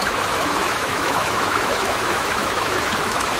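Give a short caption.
Water flowing steadily over rocks, an even rushing sound that does not change.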